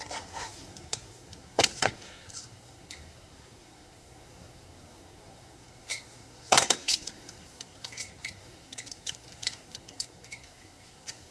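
Small metal clicks and clinks as an Edelbrock 1406 carburetor's top and floats are handled and a float tab is bent with needle-nose pliers. There are a few sharp clicks early on, one loud clack a little past six seconds in, then a run of light ticks.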